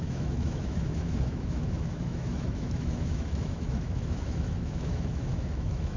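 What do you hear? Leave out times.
Heavy typhoon rain on a moving car, mixed with tyre noise on the flooded road, making a steady, dense low rumble with a hiss above it.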